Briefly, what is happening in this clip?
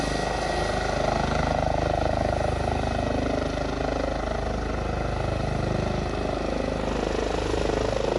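Airbus H145 twin-engine helicopter taking off and climbing away: a steady rotor and turbine noise.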